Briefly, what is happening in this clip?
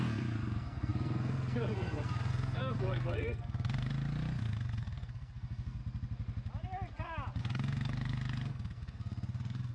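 ATV engine running under load, its pitch stepping up and down with the throttle.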